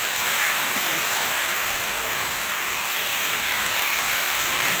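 Heavy storm rain pouring down steadily, a dense even hiss.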